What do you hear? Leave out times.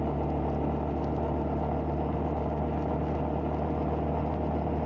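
Engine of a moving road vehicle running steadily with road noise.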